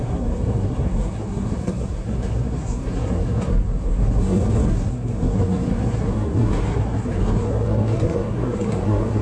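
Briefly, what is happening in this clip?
Chicago 'L' Brown Line train running on elevated track, heard from inside the car: a steady rumble of wheels and motors.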